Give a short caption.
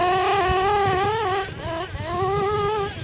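GS Racing Storm Evo nitro RC buggy's 3.5 cc (.21) glow engine running hard, its pitch rising and falling over and over as the throttle is opened and closed.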